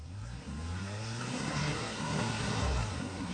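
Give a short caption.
Subaru Outback's engine revving as the car struggles in thick, clayish mud.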